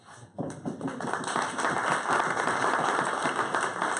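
Audience applauding, starting about half a second in.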